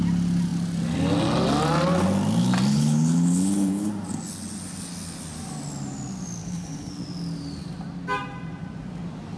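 A sports car's engine idling, then revving hard as it pulls away, its pitch climbing in several rising sweeps before it fades into street traffic noise. A short car-horn toot about eight seconds in.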